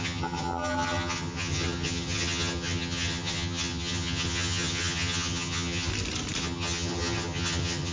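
Foil coffee-powder sachet crinkling and rustling in dense, irregular clicks as it is squeezed and shaken over a blender jug. There is also a short pitched sound about half a second in.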